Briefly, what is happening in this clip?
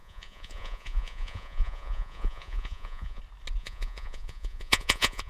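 Paintball markers firing: scattered sharp pops.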